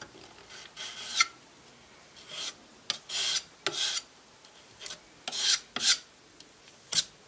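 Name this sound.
putty knife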